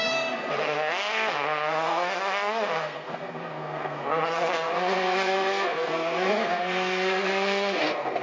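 World Rally Car's turbocharged four-cylinder engine revving hard on a tarmac stage. Its pitch climbs and then drops at each gear change, several times over.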